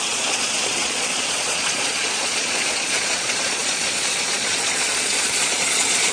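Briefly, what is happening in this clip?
Small waterfall running down a wet rock face: a steady rush of falling and splashing water.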